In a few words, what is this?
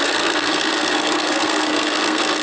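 sewing machine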